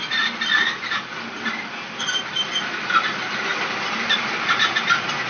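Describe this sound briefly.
Model railway trains running on sectional track: scattered clicking of wheels over rail joints.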